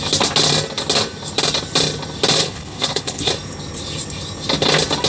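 Half a white radish on a chopstick rubbed around a hot aluminium wok: irregular scraping with sharp metallic clicks and taps as the radish and chopstick knock against the pan, seasoning it so fish will not stick.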